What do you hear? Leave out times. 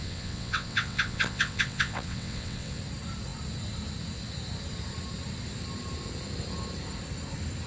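Evening outdoor ambience: a steady high chirring of insects over a low, even rumble.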